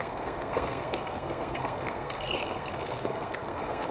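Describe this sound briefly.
A person chewing mouthfuls of rice and amaranth greens fried with poppy seeds, close to the microphone, with frequent small clicks of mouth noise. Her fingers mix the rice and greens on the plate.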